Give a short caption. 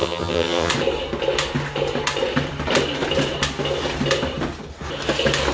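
Motorised plastic toy dinosaurs running, their gears whirring with a steady pulsing hum, with many sharp plastic clicks and clatters on a wooden table.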